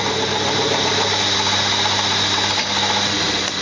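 Milling machine running steadily with an end mill taking a cut across the face of a small workpiece in the vise: an even motor hum with a thin high whine above it.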